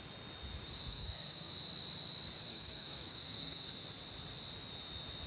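Insects chirring steadily in a continuous high-pitched drone.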